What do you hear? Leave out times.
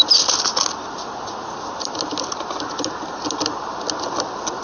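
Great tit pecking at peanuts in a mesh feeder bag: irregular clusters of sharp taps and clicks.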